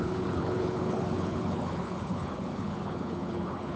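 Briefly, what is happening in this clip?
Large coach buses' diesel engines pulling up a steep hill one after another, the engine note rising and falling as they climb past.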